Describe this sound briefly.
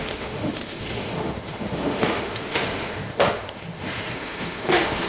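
Dry straw mixed with dairy feed rustling and crackling, with scattered crunches and sharp snaps.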